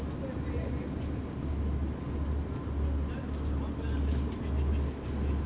Národní Praha, Česká republika - Hlava
Ambience of the little square behind the new bussine center Quadro with kinetic huge sculpture by David Černý.
Charvátova, Praha-Praha, Czech Republic, 19 November 2014